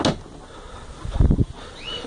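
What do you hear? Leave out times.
Wooden console cabinet being handled: four knocks and thumps over a faint rustle.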